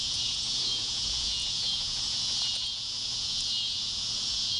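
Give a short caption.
Steady, high-pitched chorus of insects such as crickets, running unbroken throughout.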